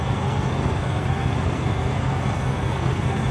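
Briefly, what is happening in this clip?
Freightliner Columbia's Detroit Series 60 six-cylinder diesel running steadily under the load of the Hiab knuckleboom crane's hydraulics as the boom unfolds.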